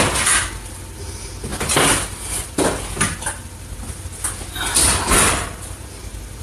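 A series of separate knocks and clunks from a kitchen oven's door and the metal baking sheets inside being handled, with the loudest pair about four and a half seconds in as the door is shut.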